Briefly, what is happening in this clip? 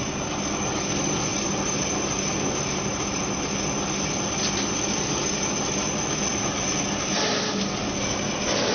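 Commercial strip-cut paper shredder running and cutting a stack of paper into strips: a steady motor hum and high whine over the dense rasp of paper being cut.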